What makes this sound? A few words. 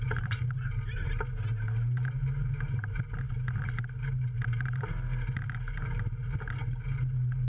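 car engine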